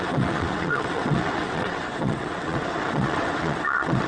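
Heavy rain heard from inside a car, with a dull knock repeating evenly about once a second.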